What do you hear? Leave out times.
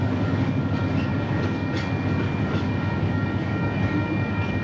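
Freight train cars, tank cars and covered hoppers, rolling past close by: a steady rumble of wheels on rail with irregular clicks over the rail joints and a steady high-pitched whine over it.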